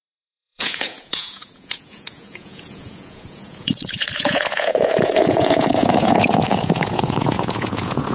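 A few sharp clicks, then liquid pouring from about three and a half seconds in, slowly trailing off.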